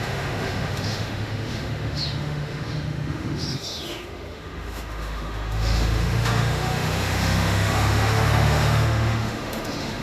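A motor vehicle's engine hums steadily, swelling louder for a few seconds past the middle. Small birds chirp in short calls over it.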